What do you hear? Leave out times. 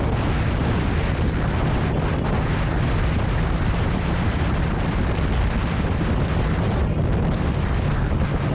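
Kawasaki motorcycle engine running at a steady cruise, its low, even note buried under heavy wind rushing over the microphone.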